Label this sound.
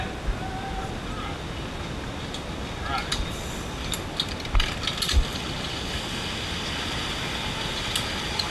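voice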